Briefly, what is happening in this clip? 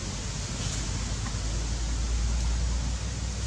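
Outdoor background noise.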